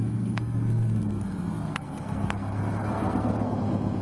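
A steady low engine hum, with a few sharp small firework pops and a hiss swelling about three seconds in.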